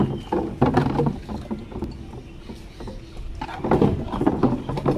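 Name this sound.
chicken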